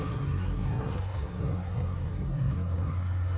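Boat's outboard motor running steadily at trolling speed, a low, even hum.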